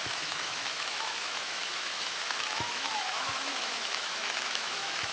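Steady rain falling and pattering on surfaces, with a few separate drips standing out.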